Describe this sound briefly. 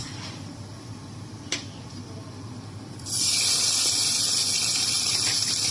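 Diced pork and ginger sizzling in hot oil in a pot.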